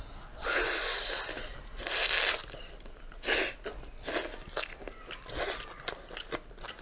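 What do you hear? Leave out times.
Close-miked eating of braised pork on the bone: biting, chewing and wet lip smacking.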